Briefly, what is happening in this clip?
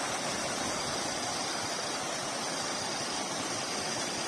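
Floodwater of an overflowing stream rushing and churning, a steady rush of water.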